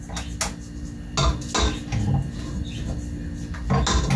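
Spatula scraping down the sides of a stainless steel stand-mixer bowl, with a few sharp knocks of the spatula against the metal.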